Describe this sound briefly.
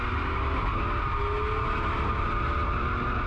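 BMW E36 drift car heard from inside the stripped cabin: the engine revs up and down in repeated pulls while the tyres squeal through continuous slides.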